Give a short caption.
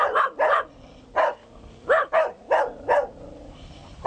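A dog barking.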